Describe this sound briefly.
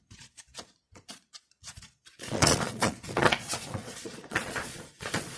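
Rustling and crinkling of a large folded paper sheet being handled and opened out.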